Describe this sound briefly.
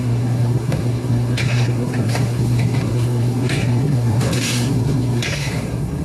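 Metal wok spatula scraping and stirring egg and chives frying in a wok, in repeated uneven strokes over a steady low hum.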